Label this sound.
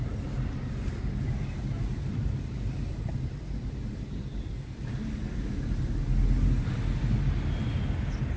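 car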